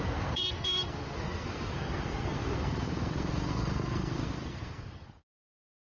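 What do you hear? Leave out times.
Heavy, slow-moving city road traffic: the mixed engines of auto-rickshaws, scooters, motorcycles and cars running in a steady rumble.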